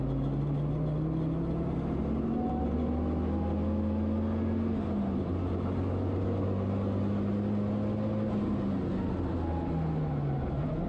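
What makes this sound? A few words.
car engine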